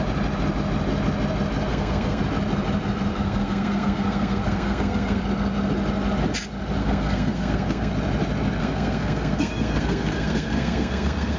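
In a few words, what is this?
train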